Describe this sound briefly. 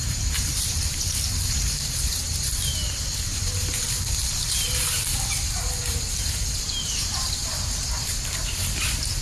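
A goat crunching acorns as it chews.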